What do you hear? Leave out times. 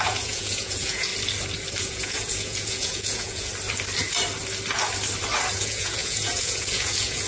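Cashew nuts and raisins sizzling as they fry in ghee in a pan, with a spoon clicking and scraping against the pan.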